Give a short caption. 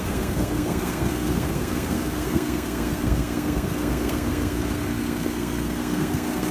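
Motorboat outboard engine running steadily at moderate speed, its pitch shifting a little a few times.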